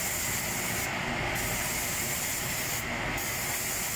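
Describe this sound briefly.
Automatic spray-painting machine spraying cabinet doors: a steady spray hiss over a low machine rumble.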